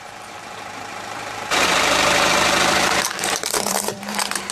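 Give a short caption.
A slowly rolling car tyre crushes plastic toys and water-bead-filled plastic bottles in a run of short cuts: bursts of cracking and crunching plastic over the car's steady engine hum.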